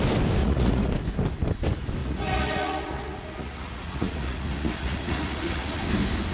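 Loaded coal train's aluminum coal cars rolling past close by: a steady heavy rumble with wheel clatter on the rails, and a faint ringing tone from about two seconds in. The sound cuts off suddenly near the end.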